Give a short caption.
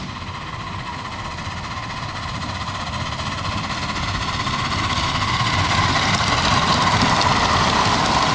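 A 7½-inch-gauge miniature locomotive running by with a steady, rapid pulsing beat.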